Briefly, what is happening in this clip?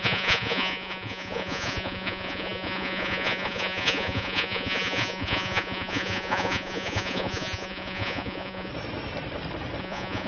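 Railway track-building machine working on the line: a steady mechanical rumble with frequent irregular metallic clanks and knocks.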